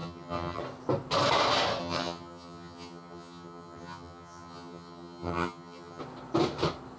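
Kitchen cupboard doors knocking and dishes clattering as a dishwasher is emptied and its contents put away: a handful of separate sharp knocks, with a longer rattle of about a second near one and a half seconds in.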